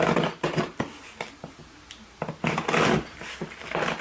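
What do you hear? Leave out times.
Kitchen scissors cutting the packing tape on a cardboard shipping box, with irregular scrapes, rustles and knocks as the cardboard is handled and pulled open.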